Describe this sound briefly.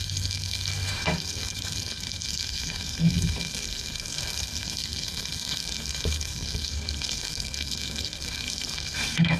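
Butter melting and sizzling in a hot cast iron skillet on a gas camp stove.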